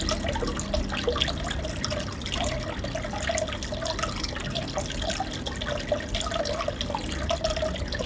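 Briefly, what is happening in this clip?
Aquarium water trickling and bubbling steadily, with a constant patter of small drips and bubble pops.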